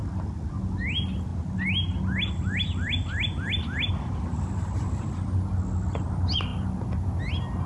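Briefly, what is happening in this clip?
Songbirds singing faintly: runs of short rising whistled notes that speed up into quick series.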